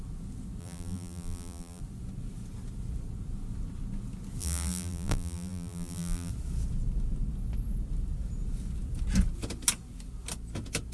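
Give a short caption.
Car engine running with the steady low rumble of the car creeping slowly through snow.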